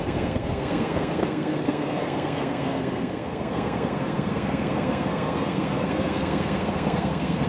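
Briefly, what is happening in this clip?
Class 47 (Brush Type 4) diesel locomotive's Sulzer V12 engine working steadily with its deep thrash, heard from just behind the engine on the moving locomotive, mixed with the rush of running along the track. A faint high whine rises and falls above it.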